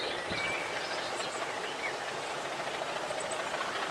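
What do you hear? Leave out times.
Train running away along the line, a steady rumble of wheels on the rails.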